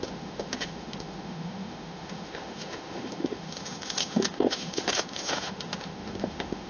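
Small ticks and clicks of phone parts and a precision screwdriver being handled during a smartphone teardown, with one sharp click a little past the middle and a stretch of rustling around it.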